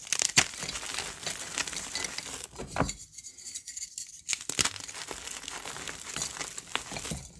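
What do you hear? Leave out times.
Reformed gym chalk chunks crunching and crumbling as a hand squeezes them to powder: a dense crackle of breaking pieces, broken by a few short pauses.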